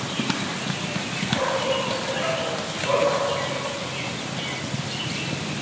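Two horses galloping in a distant pasture, heard only faintly over a quiet outdoor background. A couple of short, faint pitched calls come about one and two and a half seconds in.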